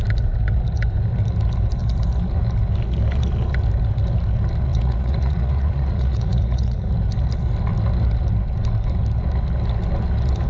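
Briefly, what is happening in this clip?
Steady low rumble of wind buffeting a camera microphone on a moving bicycle, riding in rain on a wet road, with the hiss of tyres on wet tarmac and scattered light ticks throughout.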